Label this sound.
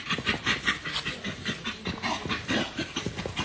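dog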